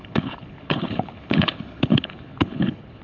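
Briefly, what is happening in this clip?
A steel-headed hammer striking rock again and again, breaking stones loose from a bank of rock and gravel.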